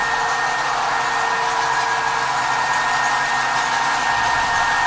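Electric motor driving a flywheel and generator head at full speed: a steady mechanical running noise with a constant high whine.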